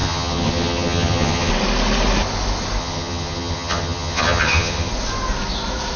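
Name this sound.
frying food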